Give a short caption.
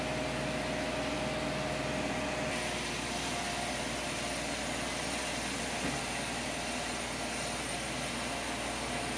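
Large vertical band sawmill running: a steady mechanical drone with a few held hum tones, while timber on the carriage is pushed through the blade.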